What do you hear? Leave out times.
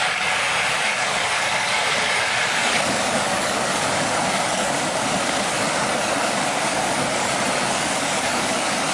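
Gleaner S97 combine and the tractor beside it running while harvesting corn and unloading through the combine's auger into a grain cart, a steady mechanical noise.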